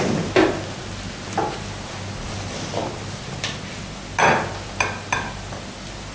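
A metal cooking pot being handled: a few light knocks and clinks, the loudest a sharp knock about four and a half seconds in, as the pot is taken off the gas stove and tilted over a serving bowl.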